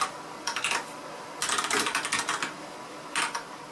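Typing on a computer keyboard, entering commands at a Linux terminal: short runs of quick keystrokes with brief pauses between, the longest run about halfway through.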